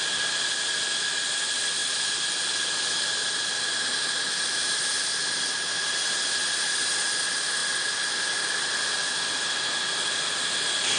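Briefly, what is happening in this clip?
F-16 fighter's turbofan engine idling on the ground: a steady high whine over an even rushing hiss, unchanged throughout.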